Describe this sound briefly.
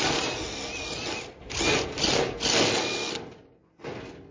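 A power tool run in short stop-start bursts.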